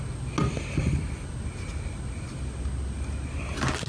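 A single sharp click about half a second in, with a fainter tap just after and another short click near the end, as the plastic solar camping lantern is handled.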